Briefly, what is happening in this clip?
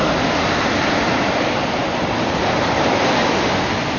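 Ocean surf washing up onto a sandy beach, a steady rushing wash.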